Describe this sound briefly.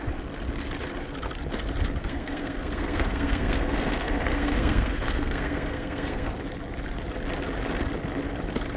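Riding noise from a mountain bike on a dirt trail: wind blowing on the microphone, with tyres and bike rattling over the ground in short clatters.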